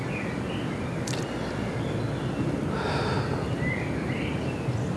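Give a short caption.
Outdoor ambience: a steady low background noise with a few short, high chirps scattered through it.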